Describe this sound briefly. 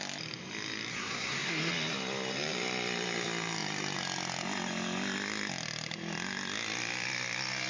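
Sport quad (ATV) engine being ridden hard on a dirt course, its pitch climbing and dropping over and over as the throttle is opened and shut through the corners.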